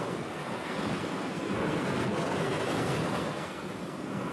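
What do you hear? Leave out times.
Ocean surf.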